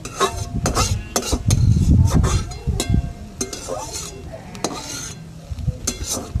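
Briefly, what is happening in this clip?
A spoon or ladle stirring and scraping food in a cooking pot in irregular strokes, with a light sizzle.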